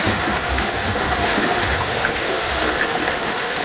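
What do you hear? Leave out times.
A 2015 Lecico Neon close-coupled toilet flushing from its 6-litre push-button cistern.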